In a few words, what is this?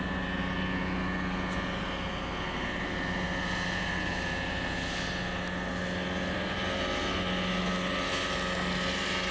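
airplane engine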